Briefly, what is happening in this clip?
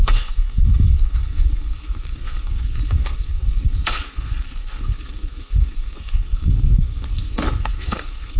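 Ice tools and crampon points striking into a frozen icefall.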